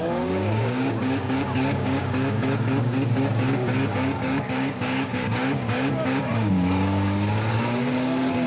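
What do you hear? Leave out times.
Four-cylinder demolition derby cars' engines revving up and down over and over as the cars ram each other, with repeated knocks and bangs of crumpling metal.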